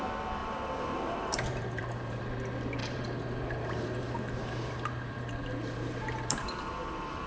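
A model conveyor belt's small motor whines, then stops with a click about one and a half seconds in. The filler then hums steadily for about five seconds with the sound of liquid filling a container. It cuts off with a click and the belt motor's whine resumes.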